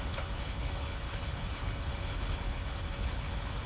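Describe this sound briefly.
Steady room noise: a low rumble with a faint steady hum.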